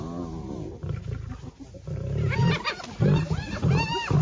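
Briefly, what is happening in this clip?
Lionesses growling and snarling in a fight.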